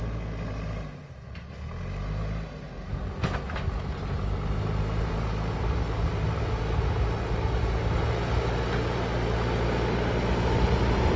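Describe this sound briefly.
A motor vehicle's engine running steadily.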